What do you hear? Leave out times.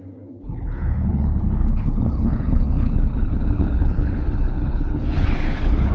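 Heavy rumble of wind and handling noise on a handheld camera's microphone as it is carried on the run.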